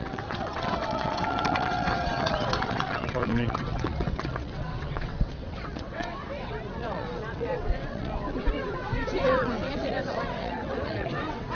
Soundscapes > Urban
Outside ChristmasCrowd December 5 2025
Recorded in a small town in southern Illinois on Friday December 5 2025. The soundscape is a gathering of people excited to attend the official Lighting of the Christmas Tree. A variety of voices are heard, and the overall feeling is happiness and anticipation. Marantz PMD 661 Deity SMic 2-S microphone
Christmas, Field-Recording, Holiday, People-gathering